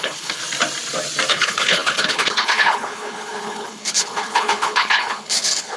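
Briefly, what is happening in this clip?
A pencil scratching across pine boards in three bursts of quick back-and-forth strokes, marking the boards, after a few light wooden knocks as the boards are set on the pipe clamps.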